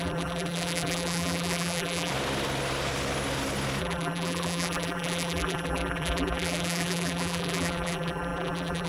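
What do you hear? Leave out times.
Helicopters running on the ground before lift-off, their engines and rotors making a loud, steady drone that holds the same level and pitch throughout.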